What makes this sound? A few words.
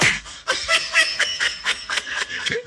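laughter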